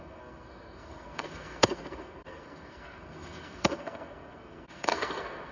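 Baseballs smacking into a catcher's mitt: sharp pops about one and a half and three and a half seconds in, then a louder, longer cluster of hits about five seconds in, over steady indoor hum.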